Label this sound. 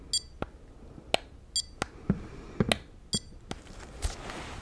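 click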